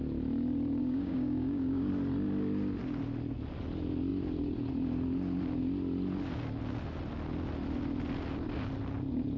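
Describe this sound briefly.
Sport ATV engine running hard under throttle, close up.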